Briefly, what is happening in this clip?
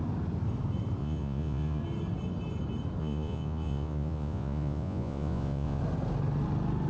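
Close engine of a small vehicle running steadily in wet street traffic.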